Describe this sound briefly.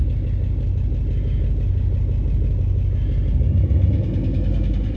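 Chevrolet Impala SS's LS4 V8 running with a low exhaust rumble as the car is driven slowly, the engine note swelling and easing a little with the throttle.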